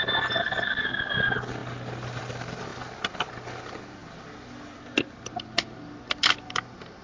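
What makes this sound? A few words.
toy mechanism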